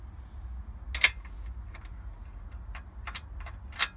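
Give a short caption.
Steel socket clicking and tapping against metal on the car's underside: about ten short sharp clicks.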